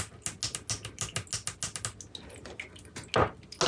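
Rapid light tapping of fingernails on a tarot card on a wooden table, about six taps a second, then two louder knocks a little after three seconds in as a polished stone is set down on the card.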